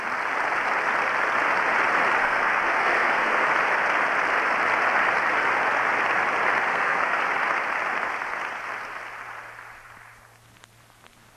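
Audience applauding, dying away about nine seconds in, with a few scattered claps near the end.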